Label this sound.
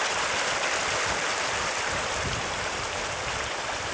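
river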